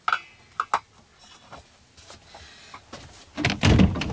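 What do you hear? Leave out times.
A few light clicks.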